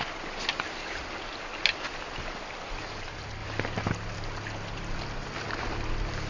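Rustling of clothing and pack gear with scattered clicks and footsteps as hunters walk up a slope, over a steady noisy background; a low steady hum comes in about two and a half seconds in.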